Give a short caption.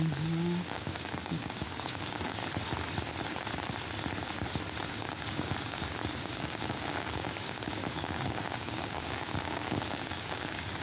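Steady rain falling, a dense patter of drops on wet pavement.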